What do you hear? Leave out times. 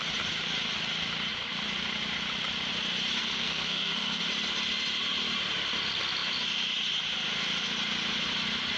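Go-kart engine running continuously under way around the track, heard from a camera mounted on the kart, with small dips in level now and then.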